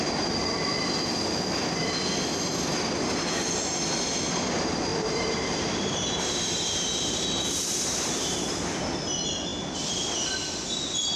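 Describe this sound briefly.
New York City subway train running into a station along the platform: a loud, steady rumble of steel wheels on rail.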